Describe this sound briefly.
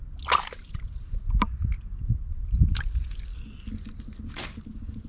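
A hand groping in a muddy, water-filled hole.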